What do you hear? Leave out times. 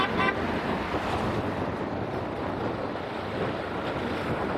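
Diesel engines of a Volvo EC480D L crawler excavator and a Mercedes-Benz Actros tipper truck running steadily while the excavator loads the truck.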